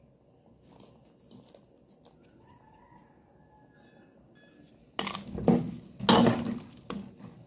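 A metal spoon stirring and scraping through porridge in a metal cooking pot, with clattering knocks against the pot. It starts suddenly in the last third, after a quiet stretch.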